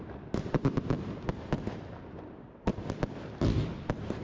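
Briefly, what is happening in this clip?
Aerial fireworks display.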